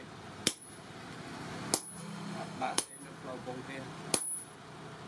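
Blacksmith's hammer striking a steel file held in tongs on an anvil while forging it: five spaced blows about a second apart, each with a short high metallic ring.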